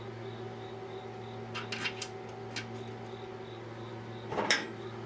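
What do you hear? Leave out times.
Small clicks and clinks of screws and a metal corner bracket being handled and fitted onto the laser engraver's metal frame.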